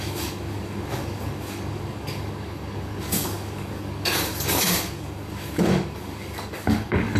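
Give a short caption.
Kitchen clatter of dishes and utensils being handled: a short rustle.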